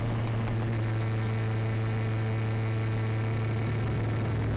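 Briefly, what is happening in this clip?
Motorcycle engine running under load on an uphill ride.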